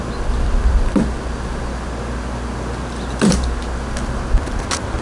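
A large cardboard furniture box being handled and tipped on a wooden deck: a few separate thumps and knocks, the loudest about three and a half seconds in.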